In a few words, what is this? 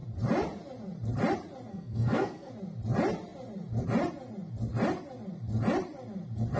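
rotary engine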